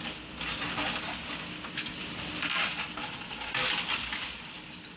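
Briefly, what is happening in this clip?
JCB 3DX backhoe loader's diesel engine running steadily while its bucket breaks and drags concrete and brick rubble, giving irregular bursts of crunching and clattering debris.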